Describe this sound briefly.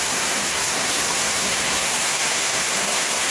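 Storm runoff pouring down a flight of outdoor steps like a small waterfall: a steady rushing of water.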